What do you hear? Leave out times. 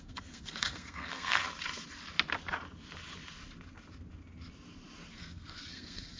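Pages of a glossy magazine being turned and handled.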